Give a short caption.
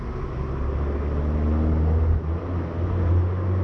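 Vehicle engine pulling away and accelerating.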